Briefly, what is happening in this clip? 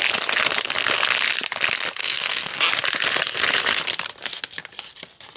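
Metallic anti-static shielding bag crinkling and rustling as it is handled and unwrapped.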